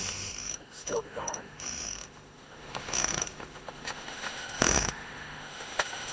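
Small spinning reel's drag buzzing in short bursts, about five times, as a hooked sturgeon pulls line off against it.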